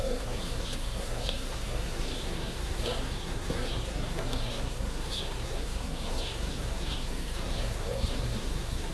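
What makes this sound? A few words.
bird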